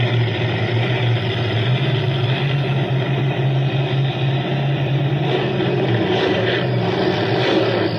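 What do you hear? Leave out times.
Drag-racing altered's big Hemi V8 idling loudly and steadily after its burnout, with small changes in pitch. It is heard as a livestream's audio played through computer speakers.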